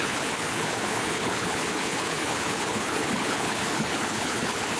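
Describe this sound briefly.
Small rocky mountain stream rushing and splashing over stones in a steady rush of water.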